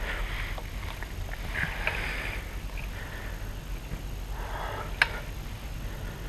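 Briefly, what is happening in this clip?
Soft rustling of dry grass and clothing as a prone hunter shifts behind a rifle.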